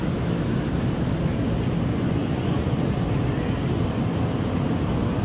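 Steady low rumble and hiss of an NJ Transit commuter train standing at an underground station platform.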